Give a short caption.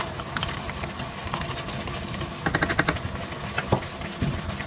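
Mutton curry sizzling and bubbling in a wok.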